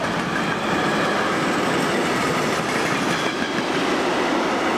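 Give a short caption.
Freight train wagons rolling past at speed: a steady loud rumble and clatter of wheels on the rails.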